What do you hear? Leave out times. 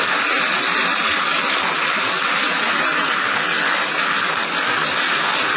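Steady rushing of running water in a bath, an even hiss that holds unchanged throughout.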